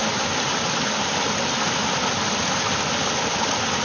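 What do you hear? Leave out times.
Water rushing steadily over a small weir and down a shallow irrigation ditch, a constant even rush.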